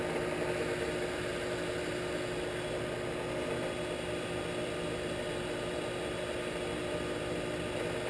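Shopsmith 10ER headstock spinning at steady speed, belt-driven by a Leeson 3/4 HP DC motor. The spline shaft rattles a little, a sign that it wants heavier grease.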